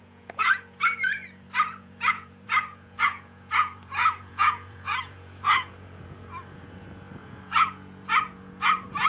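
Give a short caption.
A small puppy yapping at a larger dog in short, sharp, high-pitched yaps.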